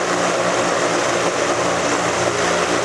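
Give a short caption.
Zeppelin NT airship's propeller engines running close by, a loud, steady drone.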